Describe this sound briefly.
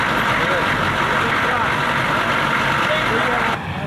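Engines of tracked armoured personnel carriers running as they move, a steady low drone.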